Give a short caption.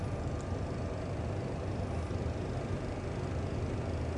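Steady cockpit background noise of a Boeing 737 Classic on the ground with its APU running and APU bleed air driving the air conditioning: an even low hum under a constant rush of air, with a few faint clicks.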